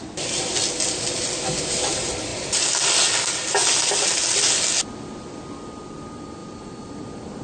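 Shredded zucchini mixture sizzling as it fries in a nonstick pan, with a utensil stirring it. The hiss grows louder about three seconds in and cuts off suddenly about five seconds in, leaving quiet room tone with a faint steady hum.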